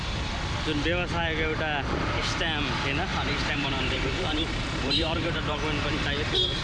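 A man talking, with a steady low rumble underneath.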